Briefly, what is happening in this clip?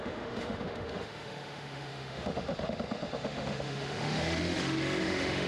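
A car going past a bicycle on the road, with wind on the microphone and the bike clattering over the road surface.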